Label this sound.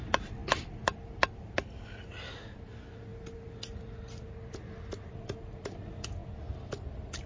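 sticks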